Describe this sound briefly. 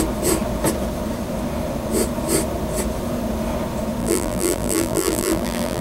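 Wooden pencil scratching on paper in short quick strokes, sketching hair strands.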